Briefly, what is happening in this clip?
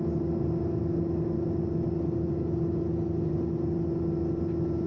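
Turboprop airliner's engine and propeller running steadily at taxi power after landing, heard from inside the cabin beside the engine: a loud, even hum with a strong low pitch.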